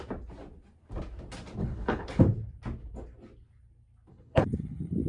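Knocks and thumps on the boat's wooden cabin and deck as the old Volvo Penta diesel engine is worked up out through the companionway, one after another for about three seconds. After a short lull, a sudden loud bang near the end, followed by a second of louder rumbling clatter.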